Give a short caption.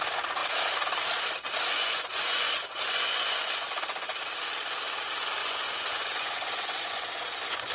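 Loud, steady rasping, rubbing noise.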